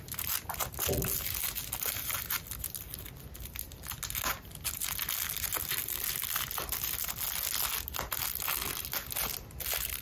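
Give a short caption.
Hands crinkling and peeling thin white tissue-paper wrapping off small parts, an intermittent soft crackle.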